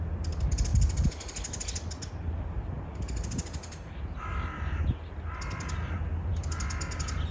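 A crow cawing three times, about a second apart, in the second half. Short bursts of a fast, dry, high-pitched rattle come and go throughout, over a low rumble with a thump early on.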